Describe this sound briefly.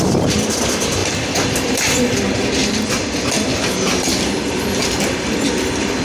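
Passenger coaches rolling past at low speed, their wheels clicking and knocking over rail joints at irregular intervals.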